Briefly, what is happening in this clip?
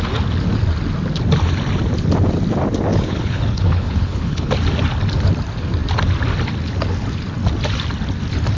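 Surfski paddle strokes splashing into the water one after another, over a steady low rumble of wind on the microphone and water rushing along the hull of the Epic V10 Sport surfski.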